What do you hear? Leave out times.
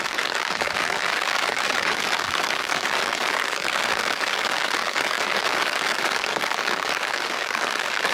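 Steady rain falling: a dense, even hiss flecked with fine crackling drop impacts.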